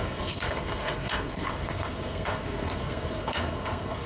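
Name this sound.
nut and bolt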